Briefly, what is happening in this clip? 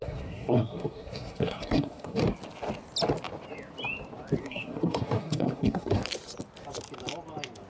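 A Dometic Mini Heki plastic roof window being set into the roof cutout of a camper van.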